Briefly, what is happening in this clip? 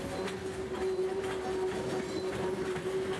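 Freight train of tank cars rolling past, the wheels clacking over the rail joints, growing louder as it goes.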